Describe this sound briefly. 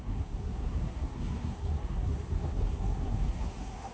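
Wind buffeting the microphone outdoors.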